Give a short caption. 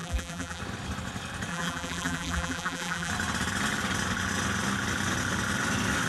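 Paramotor engine and propeller running quietly at low throttle.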